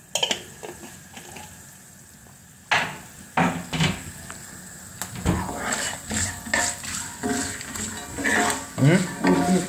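Wooden spatula knocking and scraping in a cast-iron pan as peanuts, chana dal and cumin seeds fry in hot oil with a faint sizzle. It starts as a few separate knocks, then becomes continuous stirring from about halfway through.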